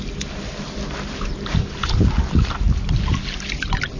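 Water sloshing and swishing in irregular surges as a long-handled dip net is pushed through a shallow, weedy irrigation ditch.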